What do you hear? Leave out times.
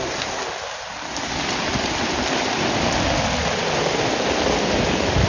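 Heavy rain falling steadily in a downpour, an even hiss.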